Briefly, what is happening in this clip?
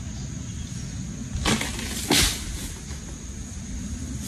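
Three sharp knocks over a steady background with a thin high whine.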